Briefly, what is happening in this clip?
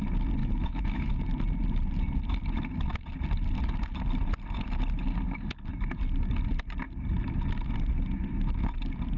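Mountain bike descending a gravel trail at speed, heard through a handlebar-mounted action camera.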